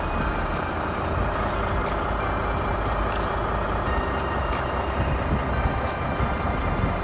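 A truck engine runs steadily, heard from inside the cab, with a few faint clicks as a diagnostic cable connector is handled.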